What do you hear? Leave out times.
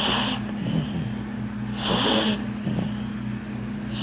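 Small dog breathing audibly as it sleeps, close to the microphone.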